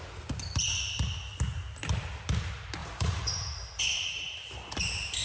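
A volleyball bouncing repeatedly on a hardwood gym floor, about two bounces a second, with short high sneaker squeaks on the court in between.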